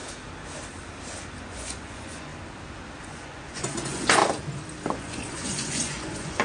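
Pot of cassava boiling on a stove, a steady faint bubbling hiss; from about three and a half seconds in, several sharp clinks and knocks of pots and utensils, the loudest near the middle.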